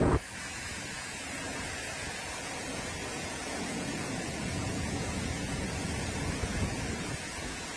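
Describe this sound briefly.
Heavy thunderstorm rain and strong wind: a steady loud rushing, with low rumbling gusts buffeting the microphone.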